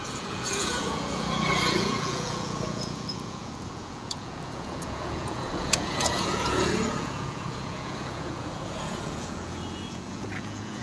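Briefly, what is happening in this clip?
Road traffic: a steady low rumble of vehicles, with several passing one after another, each swelling and fading.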